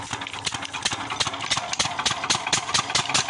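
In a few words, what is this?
diesel engine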